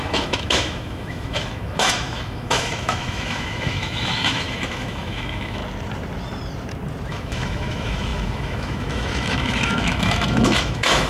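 Stunt scooter rolling on hard ground, with sharp clacks of the deck and wheels striking the ground, several near the start and a few more near the end.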